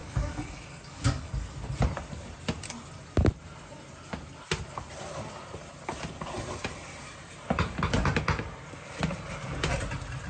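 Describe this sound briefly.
Irregular knocks and clinks of kitchen utensils and cookware during cooking.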